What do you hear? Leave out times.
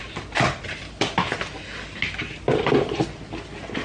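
Beauty-box products and their packaging being handled and set down: irregular knocks and clacks with rustling in between.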